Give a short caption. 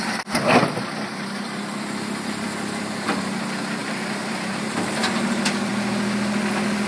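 Automated side-loader garbage truck running, its engine revving up as the hydraulic arm lifts and dumps a wheeled trash cart into the hopper.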